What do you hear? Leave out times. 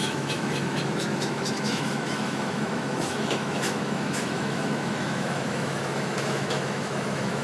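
Steady hum of refrigeration machinery, the compressors and fans of the cellar's wine fridges and cooling unit, with a faint high whine over it and scattered light clicks.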